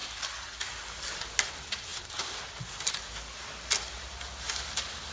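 Shovels and rakes scraping and clinking as they spread wet concrete, with a few sharp strikes a second or two apart, over a steady low drone.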